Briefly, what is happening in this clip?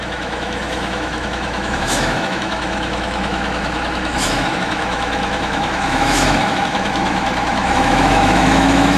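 Cummins L10 inline-six diesel of a WhiteGMC garbage truck running as the truck pulls up, with a few sharp clicks.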